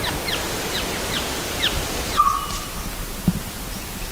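Wild birds calling in woodland: a run of five or six short, high chirps, each falling in pitch, over the first two seconds, then a single short lower note, all faint over a light background hiss.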